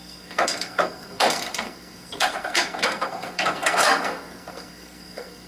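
Irregular metal clicks and scrapes of a wrench undoing the single bolt that holds a riding mower's starter solenoid to the frame, and of the solenoid being worked loose and lifted out.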